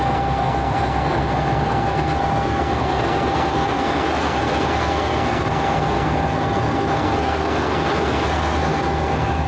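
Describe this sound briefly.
JR Shikoku 2000 series diesel multiple unit standing at the platform with its diesel engines idling steadily, a steady high tone over the engine note.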